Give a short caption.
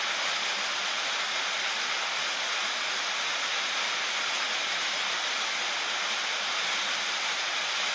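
Heavy rain falling on a sheet-metal roof, a dense steady hiss.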